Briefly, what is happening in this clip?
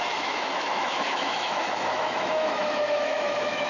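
Nine-coach electric multiple unit (EMU) suburban train running past at close range: the noise of wheels on rails, with several steady whining tones.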